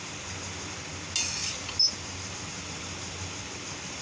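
Metal spatula clinking against a stainless-steel kadhai while tossing noodles: two sharp clinks about a second and a half and two seconds in, the second louder with a brief metallic ring, over a steady hiss.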